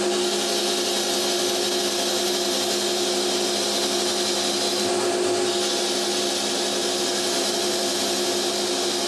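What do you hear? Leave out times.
Miyano BNA42MSY twin-spindle CNC lathe running while it turns parts: a steady machine whine.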